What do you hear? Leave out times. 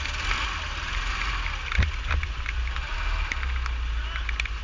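Go-kart engine running as the kart is driven on a wet track, getting louder and dropping back several times, under a heavy low rumble and the hiss of rain and water spray on the onboard camera.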